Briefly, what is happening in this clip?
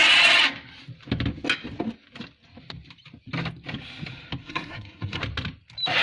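Power drill driving a 54 mm hole saw into a wooden cabinet panel, the motor whining under load as the blade grinds through the wood.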